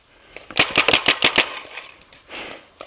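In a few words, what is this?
paintball marker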